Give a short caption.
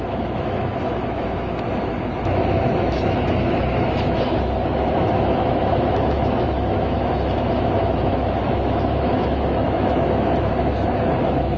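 Steady drone of a large vehicle's engine and running noise heard from inside the cabin, with a low, even hum.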